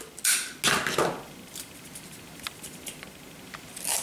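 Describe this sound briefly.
Cardboard strips covered in coloured paper being handled, slid and pressed flat on a plastic-covered sheet: scattered rustles and scrapes.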